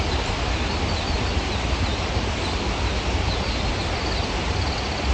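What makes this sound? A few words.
bird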